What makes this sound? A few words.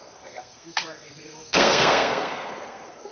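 gunshot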